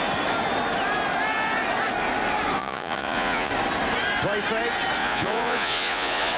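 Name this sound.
crowd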